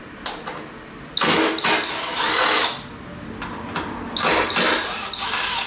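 Cordless power tool running in short bursts on the motorcycle's bolts: two pairs, each a brief burst then one of about a second, the first pair about one and a half seconds in and the second about four and a half seconds in.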